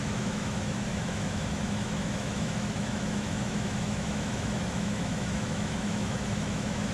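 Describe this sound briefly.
Coleman manufactured-home gas furnace's blower, driven by a constant-torque ECM motor, running steadily.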